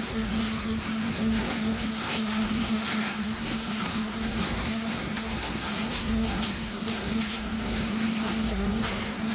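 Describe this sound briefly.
Wood hammer mill running at full load, crushing small wood blocks into sawdust: a constant loud machine drone with a steady hum, peppered with a dense crackle of wood being smashed.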